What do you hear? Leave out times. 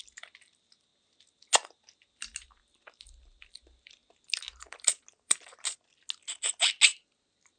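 Close-up eating sounds.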